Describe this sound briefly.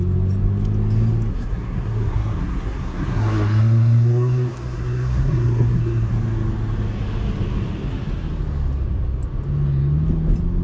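Chevrolet Camaro engine driving through town, heard from inside the cabin.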